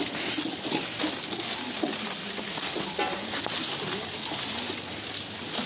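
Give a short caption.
Outdoor crowd ambience at a monks' alms round: a steady faint hiss, soft rustling and small knocks from people handling food offerings, and a dove-like bird cooing now and then.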